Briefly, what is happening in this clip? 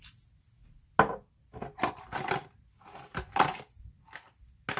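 Off-camera handling of spice containers.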